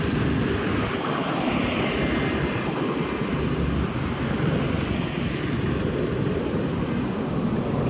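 Steady, fairly loud low rumbling noise with no distinct events.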